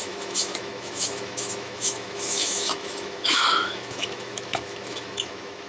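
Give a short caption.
Paper index cards being shuffled and handled: a string of short rustles and slides.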